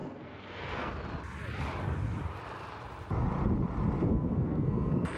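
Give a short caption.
Wind rushing over the microphone with road noise as high-speed electric scooters run at full power. The sound is a steady rush that changes abruptly several times.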